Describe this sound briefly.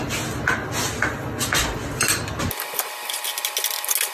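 A metal spoon clinking lightly against a small ceramic bowl and a plate as melted butter is spooned onto raw steaks: scattered light clicks.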